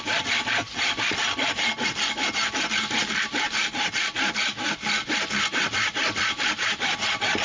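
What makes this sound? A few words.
hand saw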